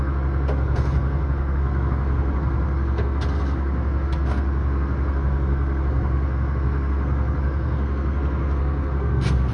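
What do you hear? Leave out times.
Diesel engine of an M677 tracked missile transporter running as the vehicle moves slowly over grass, with a few short squeaks and clanks from the running gear.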